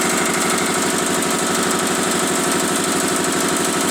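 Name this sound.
diesel engine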